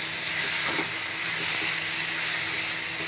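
Chicken and shallots sizzling in a hot iron kadai with a steady frying hiss while a steel ladle stirs them, with a few scrapes and clicks of the ladle on the pan and one sharp click near the end.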